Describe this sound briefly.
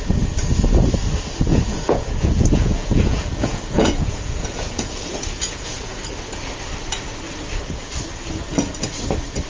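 Painted steel mounting brackets clanking and clicking as they are handled and slid together on a workbench: scattered sharp metal knocks and lighter taps over a low rumble.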